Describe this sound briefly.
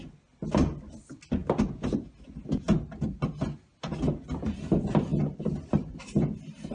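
Thick cable being fed by hand into a metal breaker panel, scraping and knocking against the box and the wall: a string of irregular thuds, rubs and sharp clicks.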